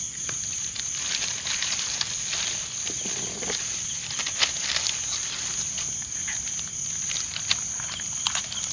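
A steady high-pitched night insect chorus, crickets, with irregular sharp crackles and snaps from a small fire of dry sticks and palm fronds as it catches; the loudest snaps come about halfway through and near seven and a half seconds in.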